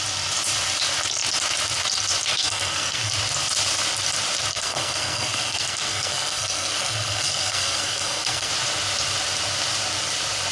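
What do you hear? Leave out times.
Gram-flour pakora batter with chopped greens deep-frying in hot refined oil in a wok: a steady sizzle full of small crackles and pops.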